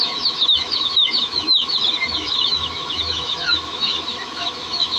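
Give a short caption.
A large flock of young chicks peeping: a dense, continuous chorus of short high cheeps, with a faint steady tone underneath.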